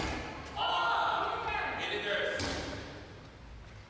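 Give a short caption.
Dodgeballs being thrown, hitting players and bouncing on a hardwood gym floor, with players shouting, echoing in a large sports hall.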